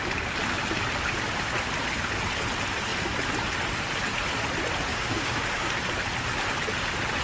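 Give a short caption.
Heavy mountain stream: a steady, unbroken rush of fast-flowing water.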